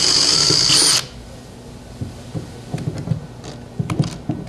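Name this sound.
drill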